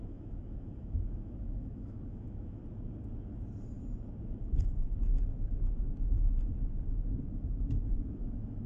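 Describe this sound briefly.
Steady low road and engine rumble heard from inside a moving car, with occasional short thumps.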